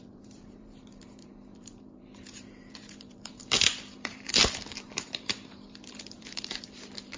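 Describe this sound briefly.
Plastic packaging crinkling and rustling as it is handled, in short irregular bursts.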